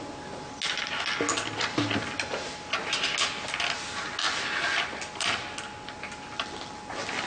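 A wooden chess piece knocked down on a wooden chessboard, then an uneven run of small clicks and taps as wooden pieces and playing chips are moved and handled.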